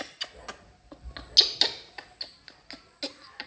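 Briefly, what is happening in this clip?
Newborn baby monkey giving a string of short, high squeaks and clicks.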